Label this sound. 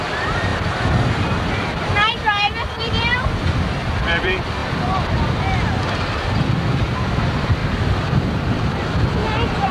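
wind noise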